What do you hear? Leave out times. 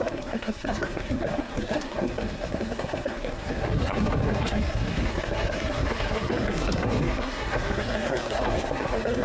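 Mountain bike running down a rough trail.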